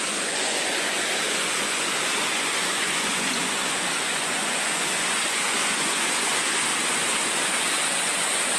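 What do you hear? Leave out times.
Steady rush of a flooded creek pouring over a concrete causeway, mixed with the hiss of heavy tropical rain.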